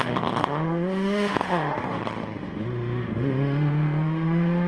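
Rally car accelerating hard past and away, its engine note climbing, dropping sharply twice at upshifts and climbing again. A quick run of sharp clicks comes as it goes by.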